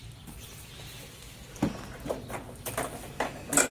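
A few light clicks and knocks as a key is worked in an electric scooter, over quiet outdoor background.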